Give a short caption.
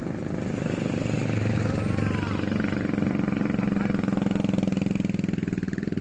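Several big-displacement motorcycles riding up a climb in a group past the camera. Their engines run under load, and the engine notes rise and fall as the bikes come and go.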